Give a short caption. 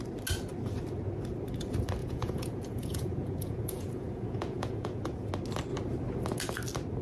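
A clear plastic bubble balloon being handled by hand: scattered crinkles, rubs and light clicks of fingers on the plastic film, over a steady low hum.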